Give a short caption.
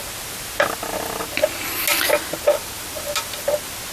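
A handful of sharp, irregular metal clicks and taps as the gear shift fork and selector parts are handled and fitted onto the shift drum in the Gilera Sport 150's aluminium crankcase.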